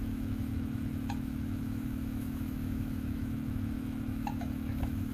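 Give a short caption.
Steady low hum and hiss of old home-video footage played back through a television, with a few faint clicks.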